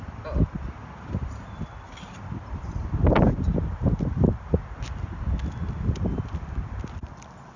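Knocks and clunks of a seat post being worked loose and pulled out of a BMX race bike's frame, the loudest about three seconds in.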